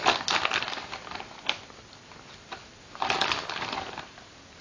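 Gloved hands rummaging in a plastic zip-lock bag of marinated meat, in two short bouts of rustling and squelching, with a sharp click between them.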